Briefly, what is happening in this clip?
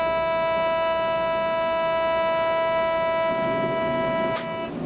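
A steady, single-pitched hooting warning tone in the cab of a DB class 151 electric locomotive.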